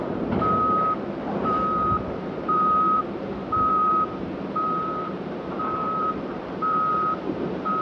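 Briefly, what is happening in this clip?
CAT 988K XE wheel loader reversing.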